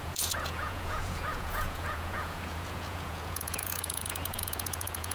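Fly reel's ratchet drag clicking rapidly as line is pulled off the spool, starting a little past halfway. Before it come a single sharp click and a short run of faint repeated calls.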